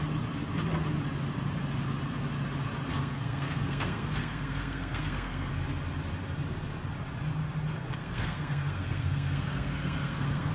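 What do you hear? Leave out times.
Komatsu PC360 LC hydraulic excavator's diesel engine running steadily under working load during building demolition. Several sharp knocks and crashes come from the machine breaking up the structure.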